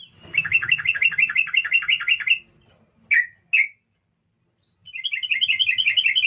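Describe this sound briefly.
Yellow-vented bulbul singing.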